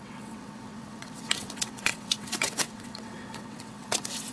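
Scattered small clicks and taps of a pair of sunglasses being handled and turned over in the hands, starting about a second in, over a faint steady hum.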